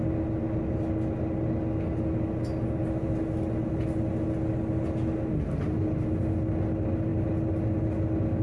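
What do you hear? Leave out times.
Volvo B9TL bus's engine cooling fan whining loudly at a steady pitch over engine and road rumble, heard from inside the bus.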